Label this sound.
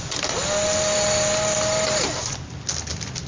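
whirring device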